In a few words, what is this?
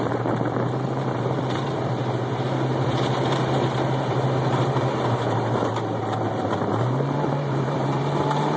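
snowmobile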